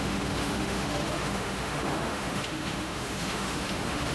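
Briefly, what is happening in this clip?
Tap water running steadily over a cutting board.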